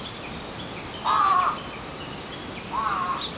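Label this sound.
crow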